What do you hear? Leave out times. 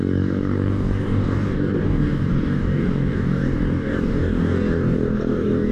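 Small-bore motorcycle engine running under way, its note rising and falling with throttle and gear changes.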